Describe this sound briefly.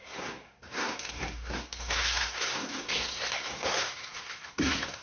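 Baking paper crinkling and rustling in irregular crackles as a loaf of bread dough wrapped in it is pressed and folded into a paper-lined loaf tin.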